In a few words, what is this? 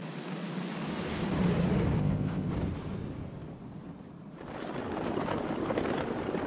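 SUV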